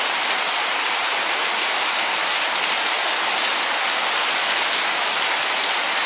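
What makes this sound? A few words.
rain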